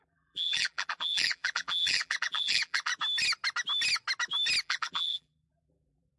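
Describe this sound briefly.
Grey francolin calling.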